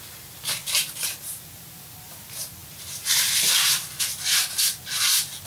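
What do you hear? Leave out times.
Paper towel rustling and crinkling in short bursts as it is handled.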